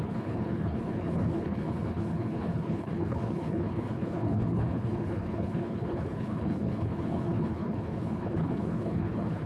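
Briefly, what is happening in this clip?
Steady road and engine noise heard from inside a moving car, with a few brief thumps.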